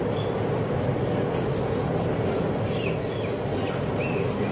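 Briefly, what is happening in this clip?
Gas burner under a large scalding pot, fed from an LPG tank, running with a steady rushing noise and a faint hum, with a few faint knocks.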